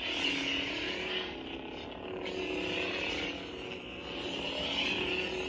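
Pixel-blade lightsaber playing the Civilized Sabers 'Power' sound font: a continuous electric hum that swells and bends in pitch with each swing of the blade, about three swells.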